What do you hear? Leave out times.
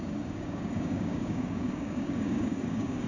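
Train rolling slowly past behind DB class 212 and 216 diesel-hydraulic locomotives, their engines running with a steady low drone.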